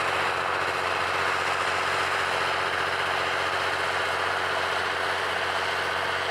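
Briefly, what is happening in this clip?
Tractor diesel engine under load, pulling a tillage implement across a field, growing louder as it comes close.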